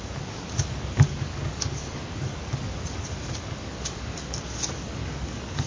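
Fingers handling a small object close to the microphone: scattered small clicks and ticks over a low rubbing rumble, the sharpest click about a second in.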